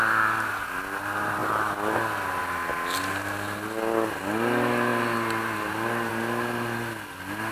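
Snowmobile engine running, its revs dipping and climbing back several times, fading near the end.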